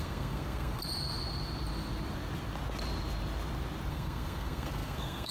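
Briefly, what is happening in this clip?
Sneakers squeaking on a gym court floor in a few short, high squeals while two boxers move about sparring.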